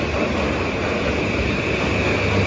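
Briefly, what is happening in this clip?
JR East E235 series 1000 electric train moving past along a platform, with a steady rumble of wheels and running gear and a constant higher hiss.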